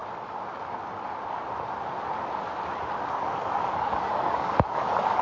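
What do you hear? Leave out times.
Waterfall water rushing, growing steadily louder.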